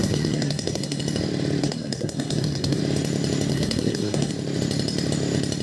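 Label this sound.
brush cutter engine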